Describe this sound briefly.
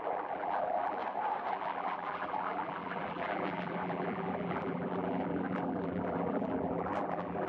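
McDonnell Douglas F-15 Eagle's twin turbofan engines on an afterburner takeoff roll, lift-off and climb-out.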